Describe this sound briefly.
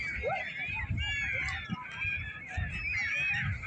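A large flock of gulls calling together, many short overlapping calls.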